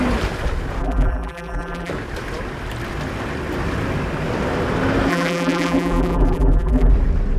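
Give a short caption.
Wind buffeting the microphone over a steady low rumble.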